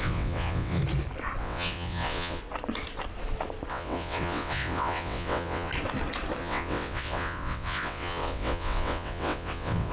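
Two people eating chow mein noodles with forks: slurping and chewing mouthfuls, with irregular clicks and scrapes of forks on plates. A sharp click about six and a half seconds in, then a louder slurp a second later.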